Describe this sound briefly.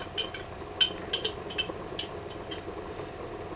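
Glass alfredo sauce jar held upside down over a skillet and shaken and tapped to empty the last of the thin sauce: irregular light glassy clinks.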